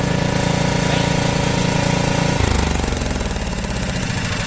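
Small steam engine with a flywheel running fast and belt-driving a generator, a steady rapid machine beat. Just over halfway through, its pitch falls and the beat slows as the engine runs down.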